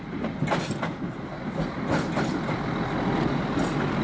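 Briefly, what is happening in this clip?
Narrow-gauge M27 diesel railcar rolling over yard points, with sharp wheel clicks and knocks over its running noise.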